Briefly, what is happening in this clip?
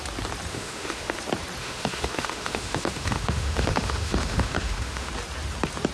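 Rain falling, a steady patter with many single drops ticking sharply at irregular moments.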